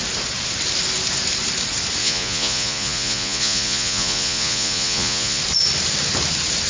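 Steady hissing and sizzling of steam escaping from the three jets of a small brass aeolipile (Hero's engine) boiler as it spins up under an alcohol lamp, with a few faint ticks. The sound cuts out briefly near the end.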